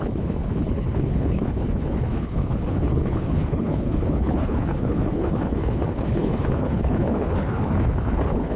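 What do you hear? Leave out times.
Wind buffeting the microphone: a loud, steady low rumble.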